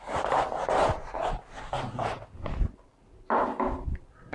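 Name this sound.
whiteboard eraser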